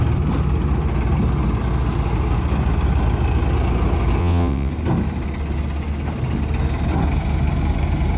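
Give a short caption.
Mahindra tractor diesel engine running steadily while the tractor pulls a trolley over mud.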